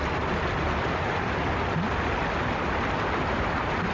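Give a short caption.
Shallow forest river flowing over rocky riffles, a steady rushing of water.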